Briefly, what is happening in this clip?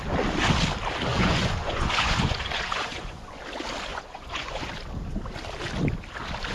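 Wind buffeting the microphone, a loud rushing rumble that rises and falls in gusts.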